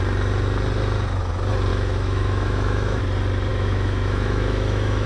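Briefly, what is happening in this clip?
Suzuki DR650's single-cylinder four-stroke engine running under way.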